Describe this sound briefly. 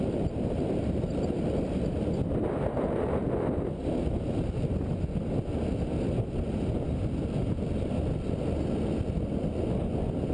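Motorcycle taxi (boda boda) under way, its engine running steadily beneath heavy wind buffeting on the microphone.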